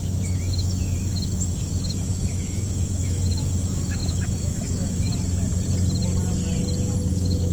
Morning sounds from a field overlooking the Meramec River.
Missouri, United States of America, 11 October 2020